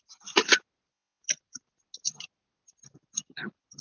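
Handling noise as small camping stove gear is packed away: a short clatter just under a second in, then scattered small clicks and scrapes.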